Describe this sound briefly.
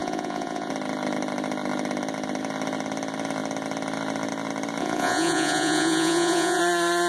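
K&B 61 two-stroke glow model airplane engine with a Perry carburetor running on a test stand.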